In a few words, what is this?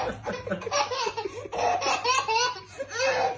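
laughter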